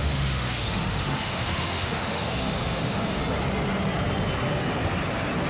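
Boeing 777 jet airliner landing and rolling out on the runway: steady jet engine noise with a high whine that slowly falls in pitch.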